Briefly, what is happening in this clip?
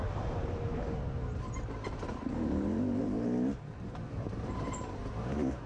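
Dirt bike engine under hard riding, its pitch climbing and dropping back again and again as the throttle is worked through the gears.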